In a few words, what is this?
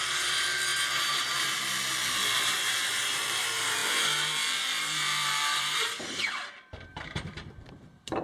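circular saw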